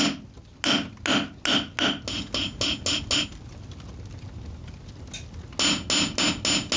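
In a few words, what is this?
hammer on anvil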